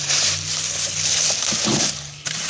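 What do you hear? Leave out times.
Clear plastic bag crinkling and rustling as it is handled and pulled off a chainsaw powerhead, with sharp crackles throughout.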